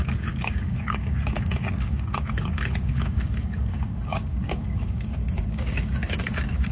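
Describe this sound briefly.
Raccoons chewing and crunching dry cat food kibble from a stainless steel bowl: a dense, irregular stream of small crisp crunches and clicks over a steady low hum.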